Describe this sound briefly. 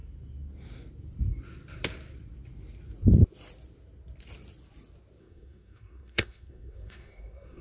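Hand pruning shears snipping twigs and leaves off a small tree.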